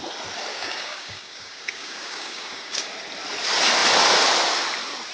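Surf on the beach, with one wave breaking and washing up about three and a half seconds in, the loudest sound; a couple of light clicks before it.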